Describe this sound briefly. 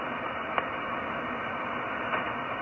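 Shortwave transceiver receiving in upper sideband on the 15-metre band, giving a steady band hiss with no signal on the frequency, between transmissions.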